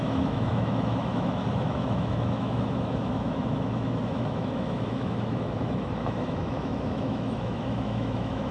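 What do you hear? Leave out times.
A 2006 Kenworth T800 truck tractor's diesel engine running as the truck is driven slowly.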